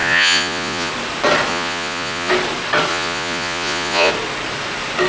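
Tofu and ground chicken sizzling in a stainless steel wok, stir-fried with a wooden spatula that scrapes and knocks against the pan several times at irregular intervals over a steady sizzle.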